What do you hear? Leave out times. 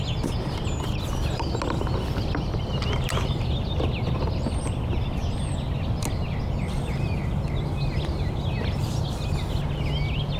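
Woodland birdsong, many small birds chirping and trilling at once. Over it come a rustle and a scatter of sharp clicks and knocks as camera gear is handled and a long lens is fitted to a tripod.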